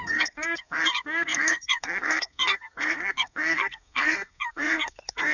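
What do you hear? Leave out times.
Eurasian coots and mallards calling: a rapid run of short, nasal, honking calls and quacks.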